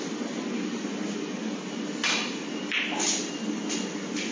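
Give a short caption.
Snooker cue tip striking the cue ball with a sharp click.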